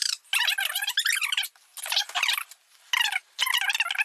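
Cardboard rubbing and squeaking against cardboard as the flaps and inner box of a large game box are pulled open, in four or so short scratchy stretches.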